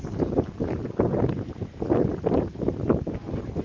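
Wind buffeting the microphone in irregular gusts, a low rumble that swells and drops.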